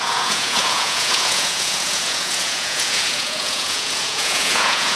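Dense, steady patter of airsoft guns firing and BBs striking plywood barricades, a continuous rain-like crackle.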